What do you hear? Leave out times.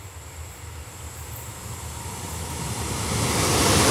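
Freight train approaching and passing close by.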